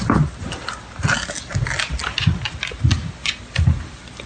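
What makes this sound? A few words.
cat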